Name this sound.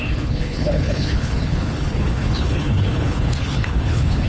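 cat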